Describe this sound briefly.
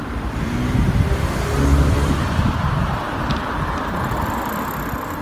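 Outdoor street ambience.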